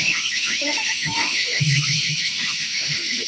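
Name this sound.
people talking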